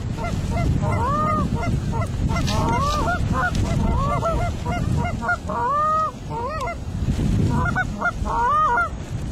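Goose honks and clucks in a quick, ragged series of short rising-and-falling calls, stopping near the end. Wind rumbles on the microphone underneath.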